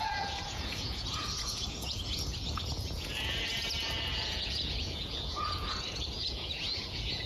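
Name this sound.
rooster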